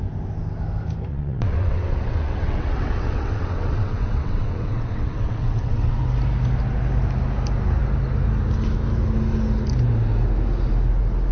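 Road traffic going by: a steady rumble of passing cars and trucks that grows louder about a second in, with a low engine drone holding through the second half.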